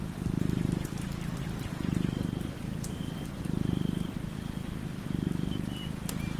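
Sleeping tabby cat purring: a low rumble that swells with each breath, about every second and a half.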